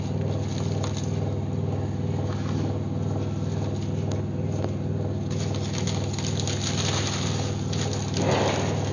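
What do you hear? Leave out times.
Steady electric motor hum with a fast pulsing beat, under light rustling of a plastic packet and dry vermicelli being handled.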